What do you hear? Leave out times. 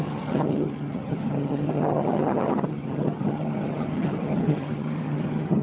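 Radio-controlled 3DHS Extra 300 SHP aerobatic plane flying overhead: its motor and propeller drone on, the pitch shifting as it manoeuvres. Gusty wind buffets the microphone in loud noisy swells.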